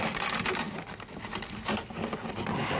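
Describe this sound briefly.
Plastic interior door panel of a 2002 Camaro being worked loose and manoeuvred off the door: irregular clicks, scrapes and rattles.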